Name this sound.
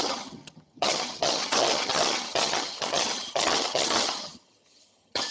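gunshots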